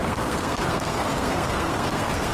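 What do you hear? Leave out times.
Gentle, steady rain: an even hiss with scattered sharp ticks of single drops.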